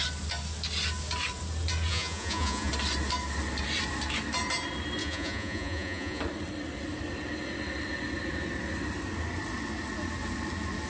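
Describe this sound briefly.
Eggs sizzling as they fry on a hot griddle.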